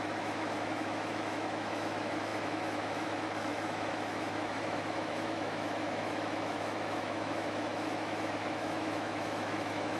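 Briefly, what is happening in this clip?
Diesel engines of vibroseis seismic trucks running, a loud, steady drone that holds one pitch throughout.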